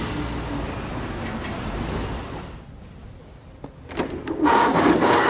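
A steady background hush, then a few clicks and a heavy wooden double door being pushed open, a loud scraping rush of noise lasting about two seconds near the end.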